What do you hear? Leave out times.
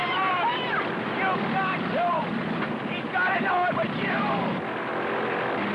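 Airboat engine and propeller running steadily.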